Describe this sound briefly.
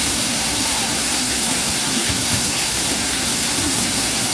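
Waterfall pouring into a pool: a steady rush of falling water.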